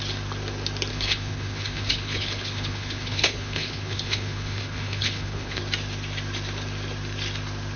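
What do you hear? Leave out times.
Irregular small metallic clicks and scratches as fine resistance wire on a hair dryer's heating element is twisted together by hand, over a steady low hum.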